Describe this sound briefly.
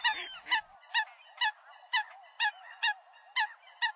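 Eurasian coots calling.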